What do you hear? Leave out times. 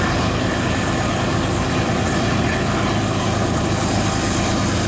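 Freight train approaching and passing behind GE diesel-electric locomotives, the engines and wheels on rail rumbling steadily and growing louder as the train nears.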